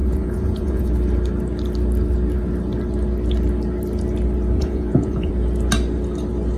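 Metal spoon stirring and lifting a clear, syrupy sweet soup of lotus seeds, longans and white fungus in a glass bowl: faint liquid sloshing and dripping with small clicks. A sharp clink of the spoon against the glass comes about five and a half seconds in.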